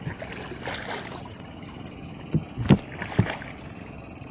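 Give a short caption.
Sloshing and splashing of legs wading through shallow, weed-choked marsh water.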